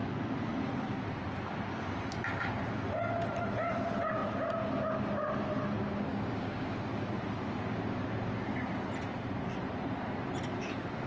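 A dog barking in a quick run of about seven short yaps a couple of seconds in, over a steady low background rumble.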